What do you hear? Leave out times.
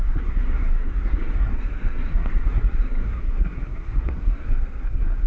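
Wind buffeting the microphone of a helmet-mounted camera on a moving road bike: a steady, gusty low rumble with a band of hiss higher up.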